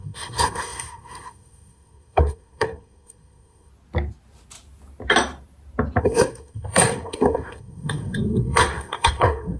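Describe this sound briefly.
Kitchen knife cutting through a lemon on a small wooden board: irregular knocks of the blade on the board and scraping, rubbing noise.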